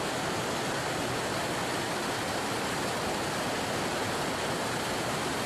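Small, low waterfall splashing onto rocks close by: a steady, loud rush of falling water.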